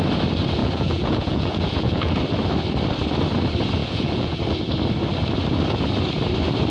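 Steady, gusty wind buffeting on the microphone, mixed with water rushing and spraying past the hulls of a Hobie 20 catamaran sailing at speed.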